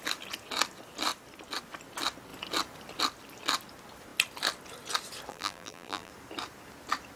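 Close-miked chewing of a mouthful of abalone curry: a string of sharp, wet mouth clicks and smacks, irregular at about two a second.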